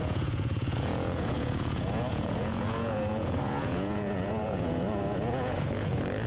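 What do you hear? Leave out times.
Several enduro motorcycle engines revving under load on a steep, rocky climb. Their pitches rise and fall and overlap.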